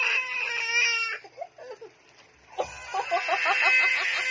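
Infant crying in two long, wavering wails with a short quieter break between them; the baby is refusing the bottle.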